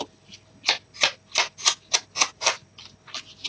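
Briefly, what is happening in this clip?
A foam ink-blending pad, used without its handle, is rubbed quickly along the edges of paper pieces to ink them.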